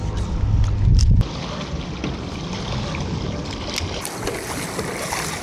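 A stand-up paddleboard passing close by, its paddle dipping and splashing in the water in the second half. Before that there is a heavy low thump from handling or wind on the microphone, about a second in, and a few sharp clicks.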